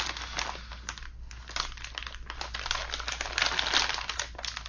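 Clear plastic kit parts bag crinkling as it is turned over in the hands, with small irregular clicks as the parts inside shift.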